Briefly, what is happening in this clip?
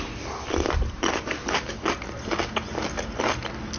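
Close-miked chewing of crunchy food, with many sharp, irregular crunches as she bites and chews.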